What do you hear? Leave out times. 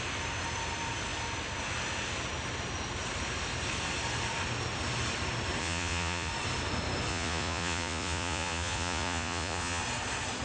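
Diesel locomotive hauling a freight train toward the listener, its engine drone growing steadily louder, with a thin high wheel squeal held through much of the approach.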